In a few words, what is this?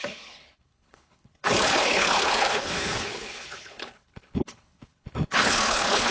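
impact wrench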